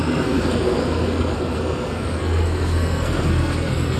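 Road traffic: a steady low engine hum from nearby vehicles, swelling a little in the middle.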